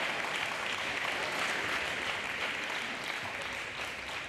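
A large audience of students applauding, with dense, even clapping that begins to die away near the end.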